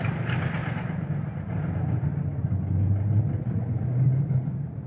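Jeepney's diesel engine running as it drives along, heard from inside the open passenger cabin with road noise.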